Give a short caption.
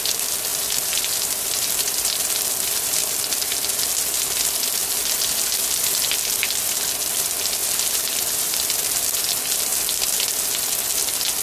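Steady rain: an even hiss of falling drops with many small, sharp drop ticks scattered through it.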